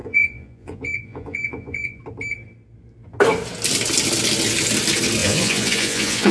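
Haier HLP24E portable washer's control panel clicking and beeping as its buttons are pressed, about five short high beeps over two seconds. About three seconds in, water starts rushing into the tub as the washer begins to fill. One knock comes near the end.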